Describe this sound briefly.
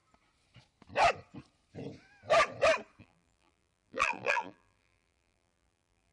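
Young Šarplaninac sheepdog barking at a tortoise in short volleys of one to three barks, with quiet pauses between them.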